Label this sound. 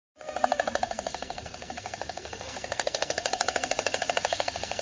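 stork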